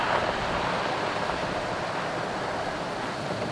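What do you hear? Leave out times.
Toyota Tacoma pickup driving on a dirt track: engine running with tyres on dirt and gravel.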